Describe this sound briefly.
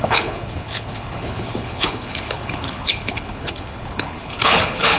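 Farrier's hand tools working a horse's hoof: irregular sharp clicks and scrapes.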